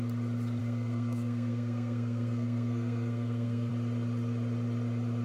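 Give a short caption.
A steady low hum from an unidentified machine.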